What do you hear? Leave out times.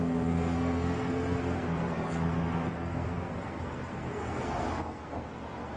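Motor traffic passing through a city intersection.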